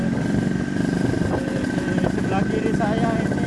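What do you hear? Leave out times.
A small engine running steadily, with a thin high whine held over it and people's voices in the background.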